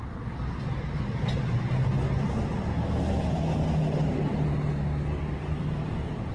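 A motor vehicle passing on the road: a low engine hum and tyre noise that swell over the first few seconds and then fade away.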